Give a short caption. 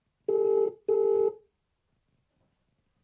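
British telephone ringing tone heard through a phone's loudspeaker.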